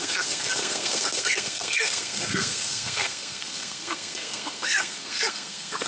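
Chicken clucking and squawking in short scattered calls, several over a few seconds, the loudest about one and a half and four and a half seconds in.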